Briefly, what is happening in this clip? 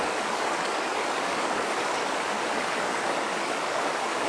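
River water rushing steadily, an even, unbroken hiss of flowing water.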